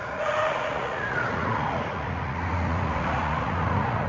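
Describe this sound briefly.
Stepper motors of a CNC hot-wire foam-cutting machine whining as they drive the gantry, the pitch rising and falling several times as the axes speed up and slow down.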